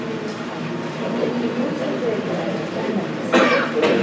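A man speaking in Tamil to a small room, with one short, loud cough about three and a half seconds in.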